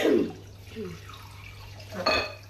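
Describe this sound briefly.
Hand-washing dishes at a stainless-steel sink: glass tumblers and ceramic bowls clink and knock against each other and the sink at irregular moments, some clinks briefly ringing, over a kitchen tap running steadily. A steady low hum runs underneath.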